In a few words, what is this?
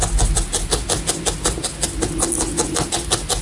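felting needle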